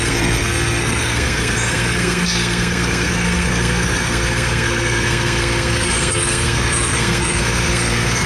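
Mobile crane's engine running steadily as the crane swings a steel I-girder on its hook, a constant low drone.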